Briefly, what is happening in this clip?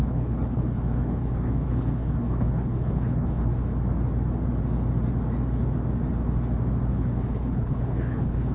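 Steady low hum and rumble inside an N700 series Shinkansen passenger car at a station platform.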